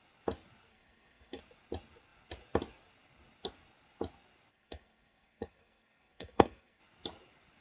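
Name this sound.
computer mouse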